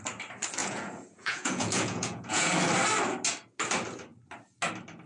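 Irregular knocks, clicks and scraping from hands-on work among metal studs and plywood, with a longer, louder scrape about two and a half seconds in.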